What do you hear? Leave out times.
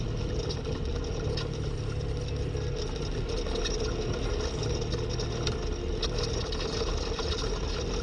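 Polaris RZR RS1 side-by-side's 999 cc twin-cylinder engine running steadily as it drives along a trail, with scattered short clicks and knocks throughout.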